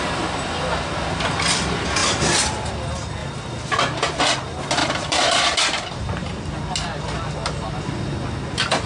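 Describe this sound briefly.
Street-food stall clatter: metal pots, plates and utensils clinking and knocking against a steel counter.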